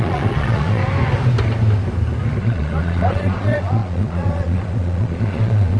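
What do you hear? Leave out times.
Land Rover Defender 90's engine working at low speed as it crawls up a steep dirt slope, its revs rising and easing off several times.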